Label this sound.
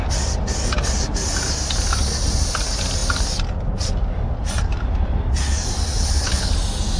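spray can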